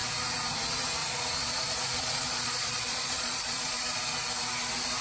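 Small toy quadcopter drone flying, its propellers and motors giving a steady buzzing whine that holds one pitch.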